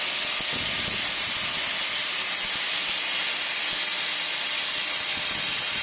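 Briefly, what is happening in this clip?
CNC plasma cutting torch hissing steadily as its arc cuts through metal plate.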